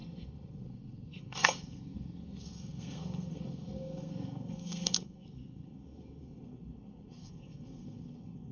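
Rustling handling noise from a mesh insect net being worked in grass, with a sharp click about a second in and a longer rustle ending in another click near the middle. A steady high-pitched insect trill runs underneath.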